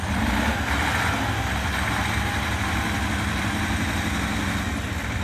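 Off-road trial vehicle's engine running with a steady low drone as it crawls through deep mud.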